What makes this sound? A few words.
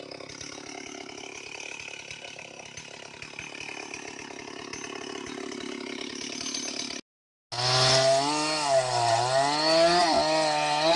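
chainsaw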